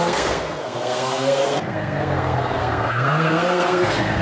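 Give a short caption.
Toyota GR Yaris rally car's turbocharged three-cylinder engine revving hard through the gears over several passes.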